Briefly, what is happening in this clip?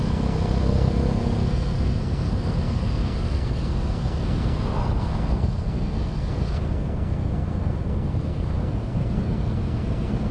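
Honda Transalp XL700V motorcycle cruising at road speed: its V-twin engine running steadily under heavy wind rumble on the microphone.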